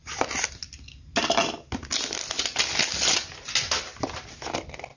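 Crinkling of a cellophane-wrapped blind box and clicking and clattering of a hard plastic cube capsule, handled as it is unwrapped and worked at to open. The sound starts about a second in and runs on as a busy rustle.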